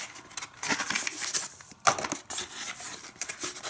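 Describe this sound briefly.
A cardboard toy box being opened by hand: flaps and a cardboard insert pulled out and a paper instruction sheet handled. The result is an irregular run of crinkling, rustling and scraping with sharp crackles.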